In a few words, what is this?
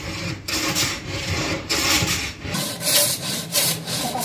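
hand plane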